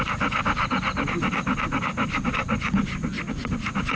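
Golden retriever panting close up, quick even breaths at a steady pace.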